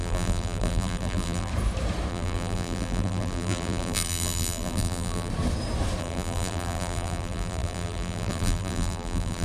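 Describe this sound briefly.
Freight train of tank cars and covered hoppers rolling past at speed: a steady rumble with the wheels clicking over the rail joints, and a brief high-pitched wheel squeal late on.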